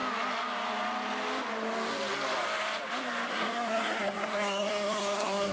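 Renault 5 Turbo rally car's turbocharged four-cylinder engine running hard at high revs up a winding climb, its note dipping and picking up again a couple of times as the driver lifts and changes gear.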